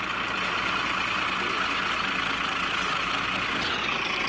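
Heavy vehicle engine running steadily, most likely the crane truck handling the fishing boat, with a slight shift in its sound about three and a half seconds in.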